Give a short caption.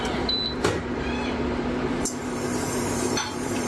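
Cooking in a kitchen: a few sharp knocks of utensils against pots or a board over a steady hum.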